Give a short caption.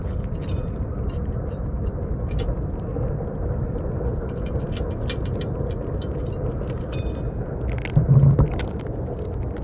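Cats chewing and crunching dry kibble from stainless steel dishes: scattered quick clicks and crunches over a steady low background noise.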